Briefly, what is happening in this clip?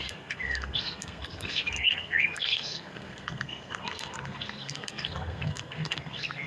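Rose-ringed parakeets feeding on rice grains off concrete: many small clicks of beaks pecking and cracking grain, with scattered soft chirps.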